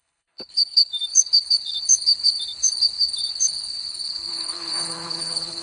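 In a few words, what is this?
cricket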